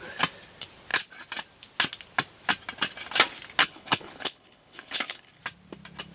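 Machete chopping dry sticks into kindling for a fire: a run of sharp wooden knocks, two or three a second, that stop about five seconds in. A low steady hum comes in near the end.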